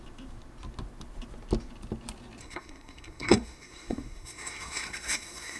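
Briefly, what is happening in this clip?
Handling noise from hand work on parts.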